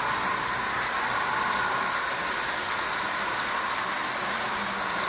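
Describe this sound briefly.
HO scale model train running on the layout: a steady whirring hiss of the motor and wheels on the track, with a faint steady whine, slowly growing louder.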